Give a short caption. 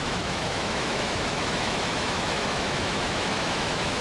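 Floodwater pouring over a weir and churning below it.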